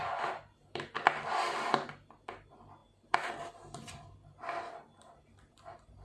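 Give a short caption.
Small 5 mm neodymium magnetic balls clicking as they snap against each other, in irregular single clicks.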